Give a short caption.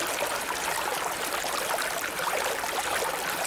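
Steady bubbling, trickling water ambience: a dense fizz of small crackles and gurgles.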